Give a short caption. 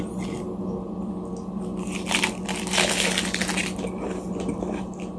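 Close-miked eating of a lettuce wrap with minced pork and fried chicken.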